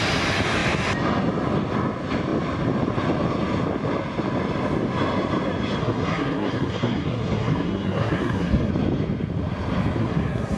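A Boeing 737 jet airliner's engines at takeoff thrust: a steady, loud rush of jet noise as the plane rolls down the runway and lifts off.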